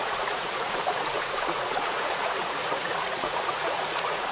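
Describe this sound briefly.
Steady rushing of a flowing stream or river, an even wash of water noise without wave surges.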